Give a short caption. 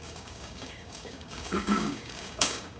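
Clear plastic bag and paper packaging rustling and crinkling as they are handled and unwrapped.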